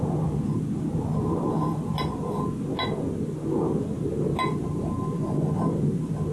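Three light clinks, each with a short ring, about two, three and four and a half seconds in: the lip of a white enamel saucepan tapping the stainless cake ring while clear jelly is poured from it.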